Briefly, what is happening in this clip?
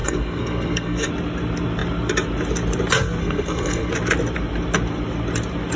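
Small metal clicks and knocks as a black iron CPU-cooler backplate and its screws are handled and seated against a motherboard.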